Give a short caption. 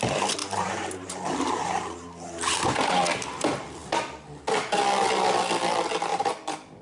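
Beyblade Burst spinning tops launched into a plastic stadium: a few light clicks.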